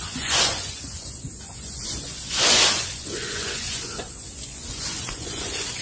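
Rustling in tall grass, heard as three short hissing bursts, the loudest about two and a half seconds in.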